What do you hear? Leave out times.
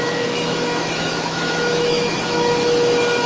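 Loud, steady machinery noise from a running ship's auxiliary boiler unit, including its forced-draft fan and electric fan motor, with a constant tone running through it.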